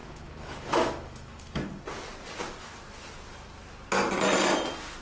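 Small objects being handled and set down: a few light knocks and clicks, then a louder, longer clatter about four seconds in.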